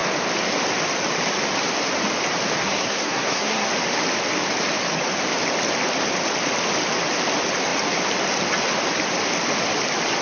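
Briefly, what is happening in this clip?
Shallow river rushing steadily over rocks in a slot canyon, a continuous even water noise.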